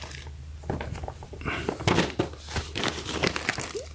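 Plastic bags crinkling and rustling as a beanie in a clear plastic sleeve is slid out of a thin plastic shopping bag: irregular crackles, starting about a second in.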